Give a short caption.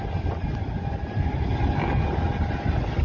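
Low rumble of wind on the microphone and a motor running on the harbour water.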